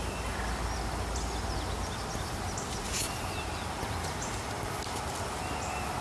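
Steady outdoor background noise with faint, short high chirps and a few light knocks.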